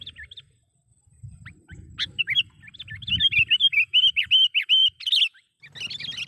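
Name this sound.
bulbul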